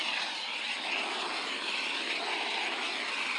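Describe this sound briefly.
Blowlamp burning with a steady rushing hiss, its flame heating used motor oil on wooden boat boards until the oil bubbles and soaks into the wood.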